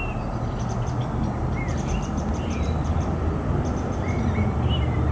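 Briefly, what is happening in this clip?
Birds chirping at dusk.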